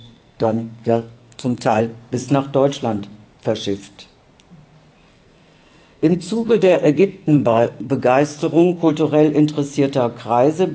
Conference Room, Technisches Rathaus, Townhall, Hamm, Germany - colonial traces in Hamm the mummy club
Der Sitzungssaal im Technischen Rathaus ist nach Corona-Standarts voll besetzt. Die Museumsarchivarin, Maria Perrefort, hat die Geschichte des Hammer Mumienvereins recherchiert und berichtet mit einigen eindruecklichen Zitaten aus der Zeit. Es geht um Spuren des Kolonialismus in Hamm. In der allerersten Veranstaltung dieser Art werden einige solcher Spuren zusammengetragen, gesichert, diskutiert. Was koennten weitere Schritte in dieser Spurensuche und Aufarbeitung sein?
The boardroom in the Technical Town Hall is full to Corona Law standards. Museum archivist, Maria Perrefort, has researched the history of the Mummy Society in Hamm and reports back with some thought-provoking quotes from the time. The evening's topic is traces of colonialism in Hamm. In the very first event of this kind, some such traces are collected, secured, discussed. What could be further steps in this search for traces and reappraisal?
For info to the event, see also